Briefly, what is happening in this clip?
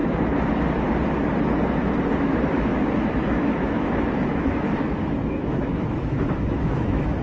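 Metro train running between stations, heard from inside the carriage.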